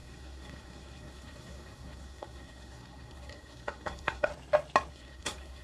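A wok of chayote, chicken and shrimp in sauce cooking quietly over a low steady hum, then a quick run of sharp taps about four seconds in as chopped red bell pepper and onion drop into the pan.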